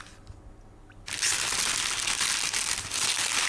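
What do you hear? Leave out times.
A sheet of baking parchment being crumpled and squeezed in the hands.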